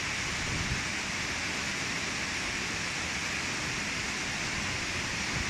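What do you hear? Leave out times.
Waterfall's steady rush of falling water.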